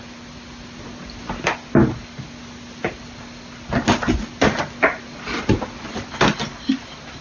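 Tonkinese queen and kitten scuffling and clambering on a fleece-covered bed: scattered soft knocks and scrabbling clicks, a couple about one and a half seconds in, then a quick cluster from about three and a half to six and a half seconds in.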